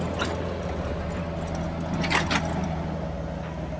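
Steady low drone of a vehicle driving on a gravel road, heard from inside the cabin: engine and tyre noise. A few sharp clicks or rattles cut through it, a light one near the start and two louder ones close together about two and a half seconds in.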